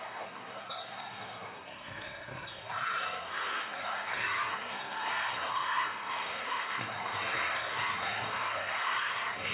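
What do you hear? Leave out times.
Gym crowd at a basketball game, spectators shouting and cheering over the ball being dribbled on the hardwood court.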